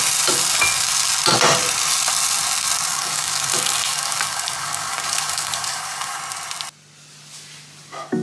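A quesadilla sizzles steadily as it fries in a pan, with the spatula scraping against the pan now and then. The sizzle cuts off suddenly near the end.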